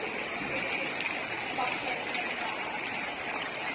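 Steady rushing of floodwater, an even wash of water noise with no distinct events.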